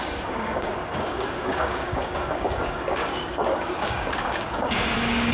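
Automatic ticket gates at a station concourse: gate-mechanism and door-like clicks over a steady background, with one sharp click about half a second in.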